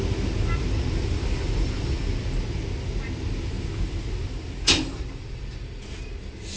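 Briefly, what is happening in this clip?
ET2M electric multiple unit running, heard from inside the car.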